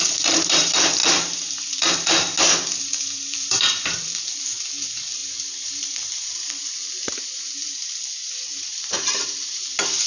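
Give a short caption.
Chopped onions and green chillies frying in oil in an aluminium kadai, sizzling steadily while a spatula scrapes and taps against the pan as they are stirred.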